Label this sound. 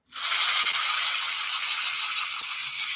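rain stick toy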